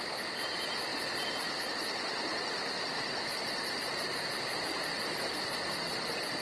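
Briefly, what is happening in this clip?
Chorus of crickets and other insects.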